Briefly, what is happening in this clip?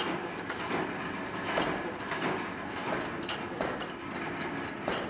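Workshop machinery running steadily under frequent, irregular metallic clicks and knocks of steel scissor blanks being handled and worked.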